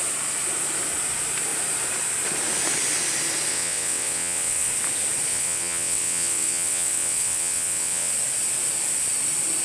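Steady high-pitched hiss of quiet night-time background, even in level throughout, cutting off abruptly near the end.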